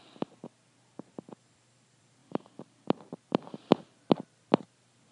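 A run of short, sharp taps and clicks at uneven spacing, fingers flicking across a phone's touchscreen to scroll, coming thickest from about two and a half seconds in until near the end.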